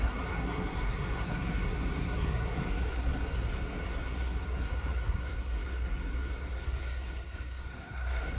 Yuandong Rd., Neili - In front of the railroad crossing
Traffic Sound, Traveling by train, Binaural recording, Zoom H6+ Soundman OKM II